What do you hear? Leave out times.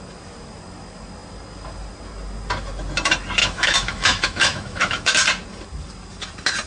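Hard plastic toy parts clicking and clattering as a grille piece is fitted into a plastic truck cab.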